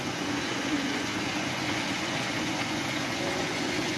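Electric blender motor running steadily with a held hum, puréeing boiled mango pieces in its jug.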